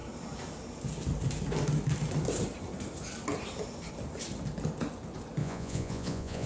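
Several puppies scampering and wrestling on a tile floor, their claws clicking and paws pattering in quick, irregular taps.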